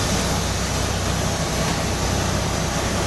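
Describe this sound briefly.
1952 Crown school bus's Cummins 220 diesel engine idling steadily, heard from inside the bus.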